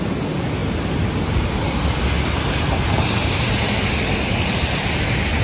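Wind rumbling on the microphone over the steady hiss of a rain-wet city street, with the hiss swelling from about two seconds in and peaking near the end.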